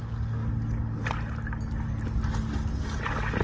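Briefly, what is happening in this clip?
Pool water lapping and splashing, with short splashes scattered throughout over a steady low rumble.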